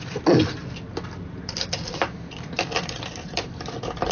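Scattered small clicks and clinks of metal parts and tools being handled on a model locomotive, with a louder single sound about half a second in.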